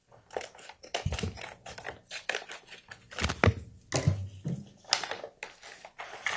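Plastic evidence bag crinkling and rustling as it is opened and looked through, with a few dull knocks from the empty handgun magazines inside.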